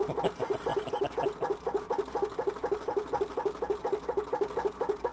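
Home-built tin-can Stirling engine running on a stove burner, rattling in a fast, steady rhythm of several clacks a second.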